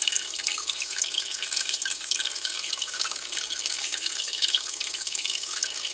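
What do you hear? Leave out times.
Aquarium water trickling and dripping steadily: a constant hiss with a fine patter of tiny drips.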